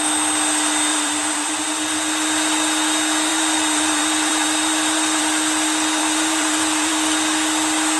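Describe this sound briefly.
Electric drill motor in a homemade plywood drill press running at a steady speed while a small bit bores into a plywood block.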